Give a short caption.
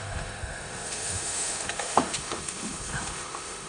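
Dry grass and twigs rustling as African elephants move and feed in it.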